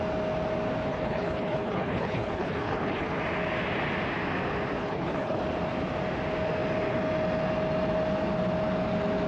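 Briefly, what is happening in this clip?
Boeing 737-800 taking off, its CFM56 jet engines at take-off power: a steady rumble with a held whine.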